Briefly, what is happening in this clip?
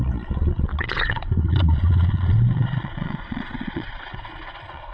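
Muffled underwater sound heard through a submerged camera: water gurgling, with a faint steady whine.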